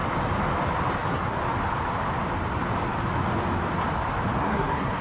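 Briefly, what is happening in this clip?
Tri-Rail commuter train approaching a station platform.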